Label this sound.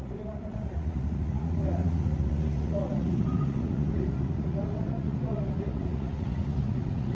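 vehicle engine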